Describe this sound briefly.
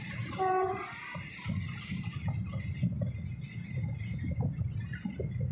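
Passenger train running, heard from on board: a steady rumble with wheels clicking over the rails.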